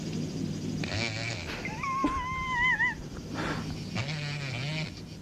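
High, wavering wail on the film's soundtrack, about a second long around the middle, among quieter scattered movie sounds and a low hum near the end.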